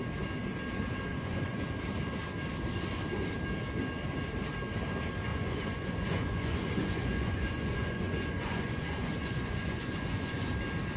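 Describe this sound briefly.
Triple Crown RoadRailer freight train, highway trailers riding on rail bogies, rolling past: a steady wheel-on-rail rumble with a faint high ring.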